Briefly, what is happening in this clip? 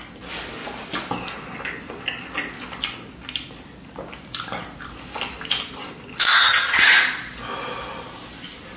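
Eating sounds: wooden chopsticks clinking and scraping a stainless steel bowl as rice is shovelled into the mouth, with chewing and slurping between short, irregular bursts.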